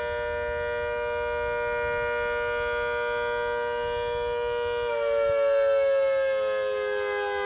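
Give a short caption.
Rotating siren sounding a wail.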